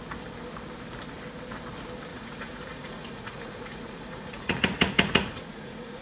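Wooden spatula stirring par-boiled rice in a pot of boiling water over a steady low hiss. About four seconds in comes a quick run of about eight knocks against the pot.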